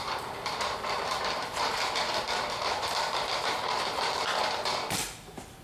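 Plastic toy dump truck, powered by a tape measure's spring pulling a thread wound on its rear axle, rolling across a tiled floor: a clicking rattle of wheels and body that grows louder as it comes near. It ends with a sharp knock about five seconds in.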